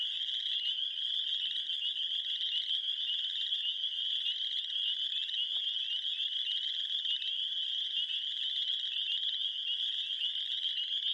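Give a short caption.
A steady, dense chorus of high-pitched trilling calls from many small animals, unbroken throughout.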